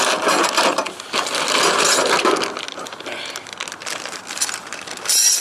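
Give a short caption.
Loose metal nuts and bolts clinking and rattling as they are rummaged through to find a nut of the right size, with some crinkling.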